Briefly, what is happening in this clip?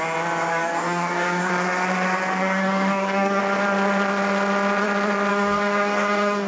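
Two-stroke racing kart engine heard onboard, running at high revs down a straight.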